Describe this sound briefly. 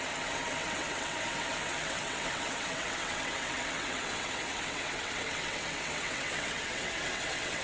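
Stationary diesel engine powering a band sawmill, running steadily with a constant mechanical din.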